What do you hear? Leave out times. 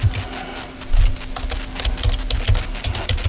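Typing on a computer keyboard: quick, irregular key clicks, fairly faint, over a faint steady low hum.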